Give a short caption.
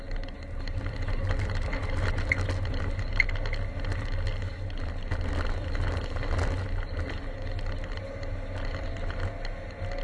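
Ford Sierra Cosworth 4x4's turbocharged 2.0-litre four-cylinder engine running at speed under load on a gravel road, its revs rising and falling, with tyre and gravel noise underneath. A few sharp clicks are heard along the way.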